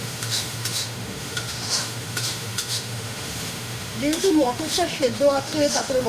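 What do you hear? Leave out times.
A flat metal spatula stirring and scraping a thick spice paste that sizzles as it fries in a black iron kadai, in repeated strokes against the pan. This is the masala being fried before the boiled peas go in for ghugni.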